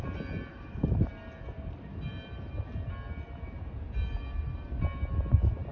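Church bells of several city churches ringing together with the Dom tower's carillon at noon, new bell strokes entering over the lingering tones. Wind rumbles on the microphone underneath.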